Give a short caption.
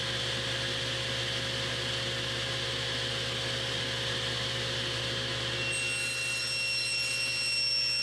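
SawStop table saw running at full speed with its blade set low.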